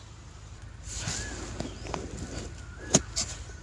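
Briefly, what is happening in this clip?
A metal digging blade scraping and chopping into dry, crumbly soil.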